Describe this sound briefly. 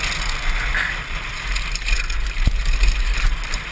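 Mountain bike riding fast down a dirt trail, heard from a helmet-mounted camera: heavy wind buffeting on the microphone mixed with tyre and frame rattle over rough ground.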